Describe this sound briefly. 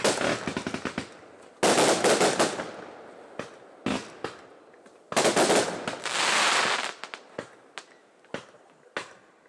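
Aerial fireworks going off in a long run of sharp bangs, some in rapid clusters.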